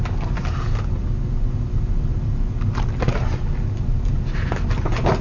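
A picture book's page being turned and the book handled: a few soft rustles and taps over a steady low room hum.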